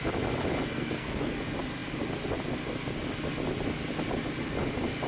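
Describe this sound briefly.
Wind rushing over the microphone at the open window of a moving bus, with the bus's engine running low underneath and road noise.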